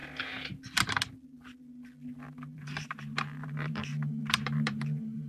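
Small plastic buttons clicking irregularly as the channels of a Tiny TV Classics miniature TV are stepped through, over a steady low hum that sets in about a second in.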